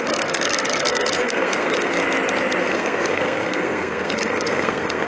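Easykart's two-stroke kart engine running at racing speed, heard from an onboard camera on the kart, with rattling and wind noise over the engine.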